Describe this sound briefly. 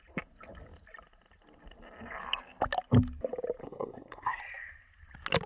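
Water sloshing, gurgling and splashing around a swimmer, with scattered sharp knocks. There are stronger bursts of churning water.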